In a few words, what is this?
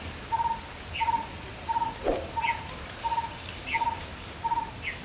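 bird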